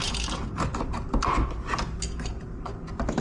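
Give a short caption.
Scattered clicks, taps and rubbing as wires and meter test leads are handled at an open outlet box.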